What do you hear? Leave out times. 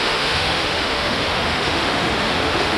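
Atlantic surf breaking and washing up a sandy beach.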